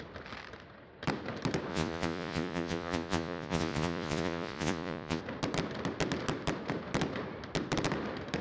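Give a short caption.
Fireworks going off in rapid succession: a dense, continuous run of bangs and crackles.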